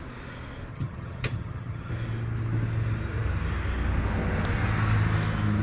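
A low engine hum that grows steadily louder over several seconds, with a couple of light clicks about a second in.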